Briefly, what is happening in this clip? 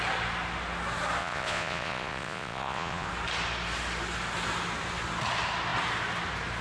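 Ice hockey skates scraping and carving on the ice in repeated short hisses, with sharp clacks of sticks and puck.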